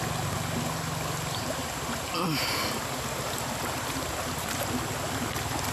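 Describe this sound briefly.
Small stream running steadily.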